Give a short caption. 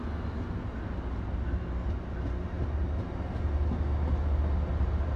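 MBTA commuter train passing.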